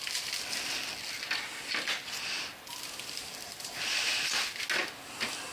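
A spice shaker of dry barbecue rub shaken over a raw beef chuck roast in short bursts, the granules rattling out, with a few sharper clicks about two and four and a half seconds in as the gloved hands handle the meat and the jar.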